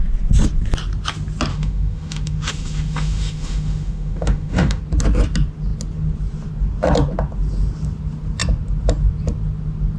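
Irregular sharp clicks and light knocks, several a second at first and sparser later, over a steady low hum.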